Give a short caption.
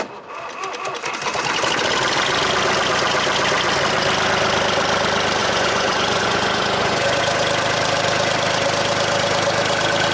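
UTB Universal 445 tractor's diesel engine cold-started with a flame held at the engine to warm the intake.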